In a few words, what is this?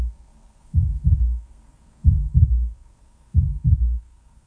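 heartbeat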